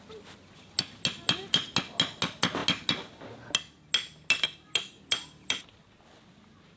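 Tent peg being hammered into the ground: a run of sharp metallic taps, quick at first and then slower, stopping about five and a half seconds in.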